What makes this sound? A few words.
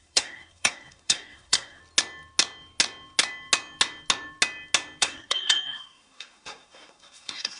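hammer on anvil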